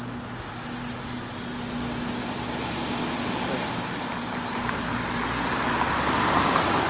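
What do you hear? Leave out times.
Road traffic at an intersection.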